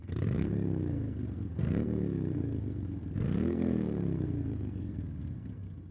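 An engine revved three times: each rev climbs quickly in pitch and then slowly winds down.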